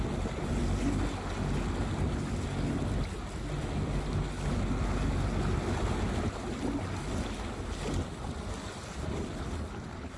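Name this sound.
wind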